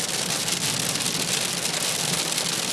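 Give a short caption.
Heavy rain and hail pelting the roof and windscreen of a moving car, a dense patter of small hits, heard from inside the car over a steady low road hum.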